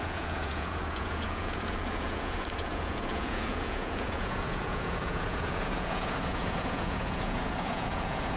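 Road noise inside a moving pickup truck's cabin: a steady rush of tyres and engine at highway speed, with a few faint ticks in the first half.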